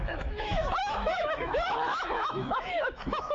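A man and a woman laughing hard and uncontrollably, in many short rising-and-falling peals.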